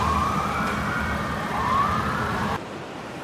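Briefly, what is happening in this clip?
Fire truck sirens wailing in several rising sweeps over street traffic noise.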